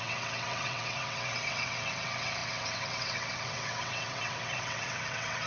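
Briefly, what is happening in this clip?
A steady engine hum: a low, even drone that holds one speed throughout, under a constant hiss.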